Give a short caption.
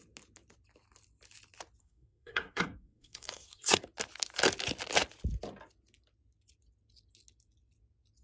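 Plastic piping bag full of slime crinkling and tearing as it is squeezed and pulled open, with the slime squishing.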